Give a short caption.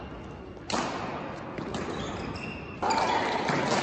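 Badminton rally in a gym.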